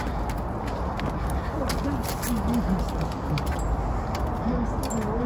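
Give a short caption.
Footsteps crunching on dry leaves and twigs, with quiet, indistinct talking under a low rumble of handling and wind on the microphone.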